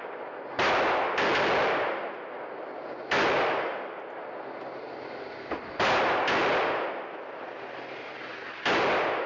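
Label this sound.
pistol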